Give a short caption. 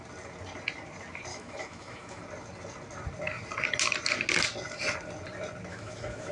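Handling noise.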